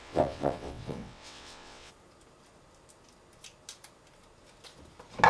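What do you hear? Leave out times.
Wooden pieces knocked, set down and scraped against each other in irregular sharp knocks and rubs.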